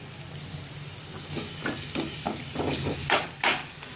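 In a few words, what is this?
frying onions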